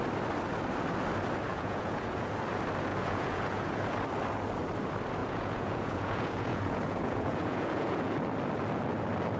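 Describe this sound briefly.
Steady road and wind noise from a moving car, heard from inside the car.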